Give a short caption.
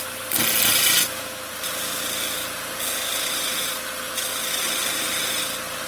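Wood lathe running with a steady motor hum while a lathe knife fitted with a bolted-on carbide radius cutter shears a spinning wooden spindle. The cutting makes a hissing scrape that comes and goes with each pass.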